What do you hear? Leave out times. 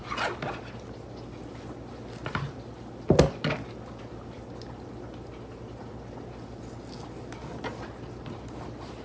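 Knife slicing and scraping through a raw pork rib rack on a plastic cutting board, faint and intermittent.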